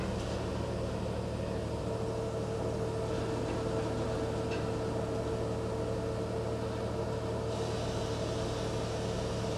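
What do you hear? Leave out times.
Steady machinery drone of a ship under way: a constant mid-pitched tone held over a low engine hum.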